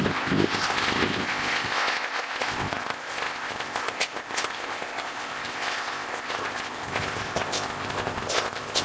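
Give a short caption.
Steady hiss of falling and rushing water, with occasional low rumbles and a few light ticks.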